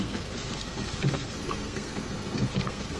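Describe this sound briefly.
Steady engine hum and road noise inside a moving ambulance.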